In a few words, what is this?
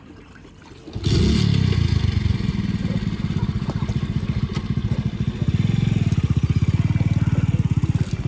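engine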